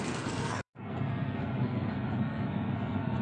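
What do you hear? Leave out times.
Pan of Thai green curry simmering uncovered on the hob, a steady bubbling noise.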